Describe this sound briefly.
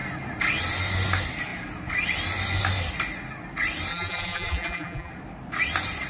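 HX708 toy RC helicopter's small electric motors and rotors whirring up in repeated spurts as the throttle is pulsed. There are about five bursts.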